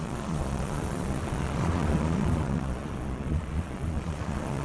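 Small Lake Michigan waves washing onto a pebble beach, one swelling in about one and a half seconds in, with wind rumbling on the microphone.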